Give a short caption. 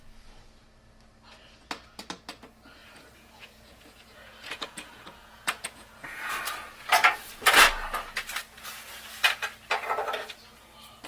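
Scattered clicks, taps and knocks, with a few louder rustling bursts, as a plastic LED strip light fixture and its cord are handled and fitted against a wooden ceiling joist.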